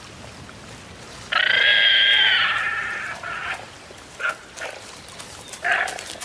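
A high-pitched wild animal call lasting about two seconds, followed by a few short, sharp calls.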